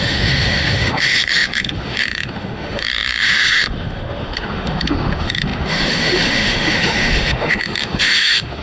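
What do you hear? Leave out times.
Fly reel's ratchet drag buzzing in repeated bursts, stopping and starting many times, as a hooked fish pulls line off. Running river water rushes underneath.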